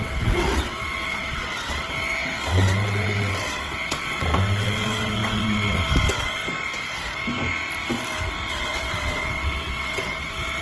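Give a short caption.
Holstein dairy cows mooing.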